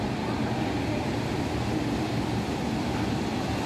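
Vintage passenger carriages rolling past at low speed: a steady rumble of wheels on the rails.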